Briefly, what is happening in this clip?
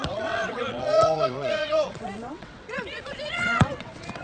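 Soccer match sound: players' and spectators' voices calling and shouting across the pitch, with a few sharp thuds of a ball being kicked.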